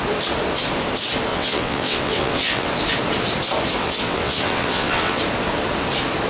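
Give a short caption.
A dry paintbrush dragged in quick, short strokes across watercolour paper, each a brief faint scratchy swish.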